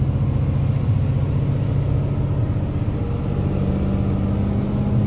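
Tata 4225 truck's diesel engine running steadily, heard inside the cab as a low, even drone.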